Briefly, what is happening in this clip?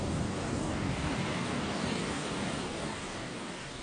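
Ocean surf: waves washing onto a beach in a steady rushing noise.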